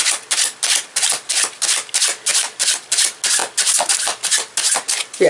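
A deck of cards being shuffled by hand: quick card-on-card taps in a steady run of about five a second.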